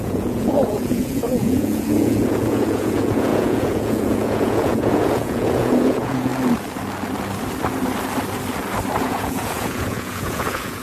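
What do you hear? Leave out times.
Jet ski engine running at speed, with water spray hissing and wind buffeting the microphone.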